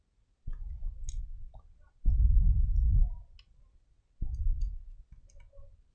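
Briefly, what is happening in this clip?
Hands and a screwdriver working screws out of a laptop's plastic underside: scattered sharp clicks of tool and screws on plastic.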